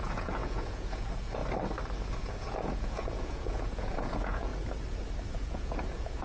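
Popped popcorn being tipped from a bowl into a small cardstock box: an irregular run of light taps and rustles as the kernels drop and settle.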